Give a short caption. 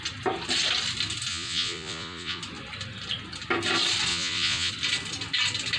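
Metal ladle scraping and knocking against a stainless-steel wok as excess cooking oil is scooped out and poured off.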